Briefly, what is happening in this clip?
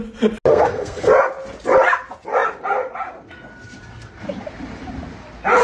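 Dog barking: a run of short barks.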